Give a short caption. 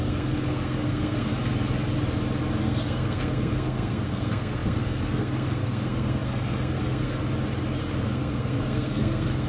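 Steady low mechanical hum that does not change, with a few faint light clinks of steel tableware.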